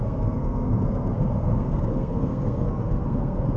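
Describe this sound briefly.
Steady low rumble of wind on the microphone of a camera moving through traffic, mixed with road and passing-vehicle noise.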